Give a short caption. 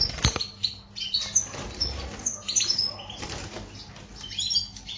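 Caged European goldfinches giving short, high chirps scattered throughout.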